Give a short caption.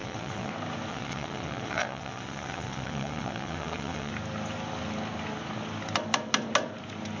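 French fries deep-frying in hot oil in a cast iron pot, a steady bubbling sizzle.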